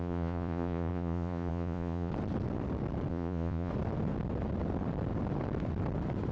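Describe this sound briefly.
Wind buffeting a handheld phone's microphone on a moving motorcycle, a loud, steady rush, with the motorcycle's engine running at a constant road speed underneath.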